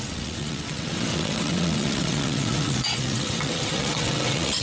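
Steady low background rumble, with a few sharp clinks of a metal spoon against a stainless-steel mixing bowl: one at the start, one about three seconds in and one near the end.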